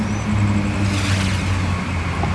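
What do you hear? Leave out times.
City street traffic: a steady rumble of vehicles.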